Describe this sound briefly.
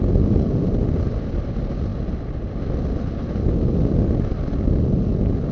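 Airflow rushing past the onboard camera of a Diamond 2500 RC model glider, swelling and fading while it glides with the motor off.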